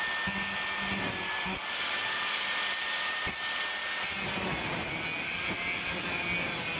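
Handheld electric power tool running at full speed with a steady high whine over a rough, grinding noise. The whine drops away about four seconds in while the rough working noise goes on.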